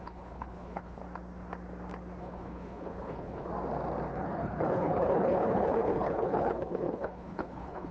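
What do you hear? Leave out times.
On-camera sound of old VHS skate footage: indistinct voices of people at the spot and sharp clacks of skateboards, over a steady electrical hum from the tape.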